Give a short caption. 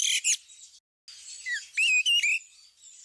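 Eurasian blackbird singing: three short phrases of fluty whistled notes that glide up and down, mixed with higher squeaky twittering, with brief pauses between the phrases.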